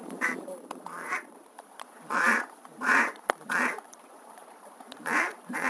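Loud duck quacks: a run of three about two seconds in, then two more near the end.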